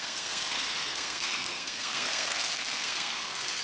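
A dense, steady patter and hiss like rain: background airsoft gunfire and BBs striking the plywood barricades.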